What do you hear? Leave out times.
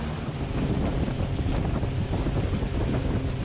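Yamaha outboard motor running steadily as the boat cruises, with water and wind noise on the microphone.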